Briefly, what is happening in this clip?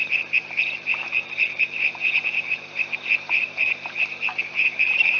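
Chorus of frogs calling.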